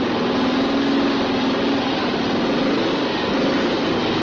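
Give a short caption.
Motorcycle engine running loudly and steadily.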